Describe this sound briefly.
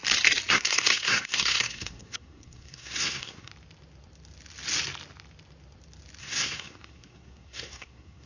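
Hands working slime.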